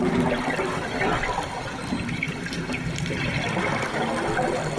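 Scuba regulator exhaust bubbles gurgling underwater, over a steady hiss peppered with many small crackling clicks.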